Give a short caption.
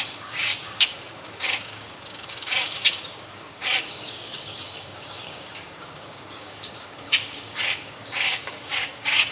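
Blue jays calling.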